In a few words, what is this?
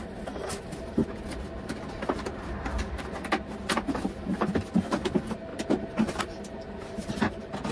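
saddlebag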